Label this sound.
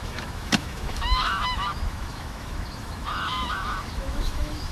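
goose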